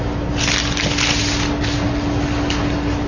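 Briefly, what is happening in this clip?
Parchment paper rustling and crinkling in short bursts as sheets of salt-crust dough are handled on it.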